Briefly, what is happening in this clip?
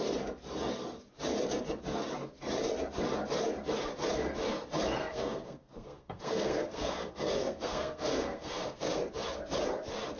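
Freshly sharpened and set Disston D8 4-TPI rip saw cutting through white oak by hand, stroke after stroke.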